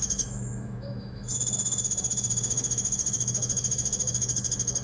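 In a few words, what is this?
sunbird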